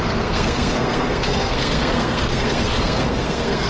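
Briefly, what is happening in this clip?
Rubber-tyred tour trolley bus driving along a road, heard from inside the cabin: a steady engine and road-noise rumble.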